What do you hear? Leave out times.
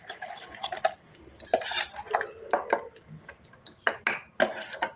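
Metal spoon stirring a thick, wet mustard-and-poppy-seed paste in a steel tiffin box, with repeated irregular scrapes and clinks of the spoon against the steel sides.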